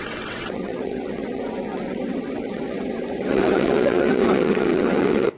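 A vehicle engine running steadily, with a crowd's voices and commotion; it gets much louder about three and a half seconds in and cuts out briefly near the end.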